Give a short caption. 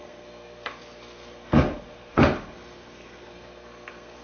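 Keys of a rebuilt grand piano keyboard being checked one after another for downweight with 49-gram test weights.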